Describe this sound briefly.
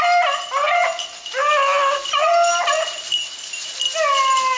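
Beagles baying.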